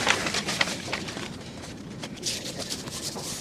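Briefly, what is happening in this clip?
Hands smoothing and pressing self-adhesive flashing tape onto house wrap along a window frame: rubbing, scraping and crinkling of tape and wrap.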